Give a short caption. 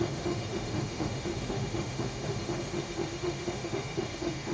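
Indesit front-loading washing machine spinning at high speed, a steady motor whine over the rumble of the drum.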